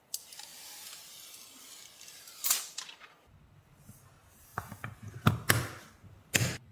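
Car floor mat being handled: a long rustling swish over the first three seconds as the mat is drawn across, then several sharp knocks and taps as it is laid down and pressed onto its fastening studs.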